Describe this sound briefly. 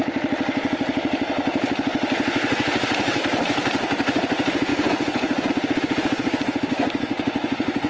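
Kawasaki KLR single-cylinder dual-sport motorcycle engine running with an even, steady pulse, recorded from on the bike.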